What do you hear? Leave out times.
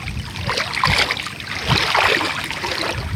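Irregular light rustling of grass and leaves, with brief gusts of wind on the microphone.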